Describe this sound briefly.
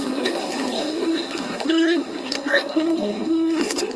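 Oil filter housing cap being unscrewed from the engine.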